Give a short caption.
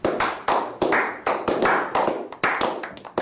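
Hand clapping.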